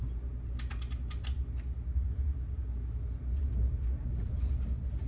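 Steady low rumble inside a moving NJ Transit Multilevel passenger coach. A quick cluster of sharp creaks and rattles from the car's interior comes about half a second in.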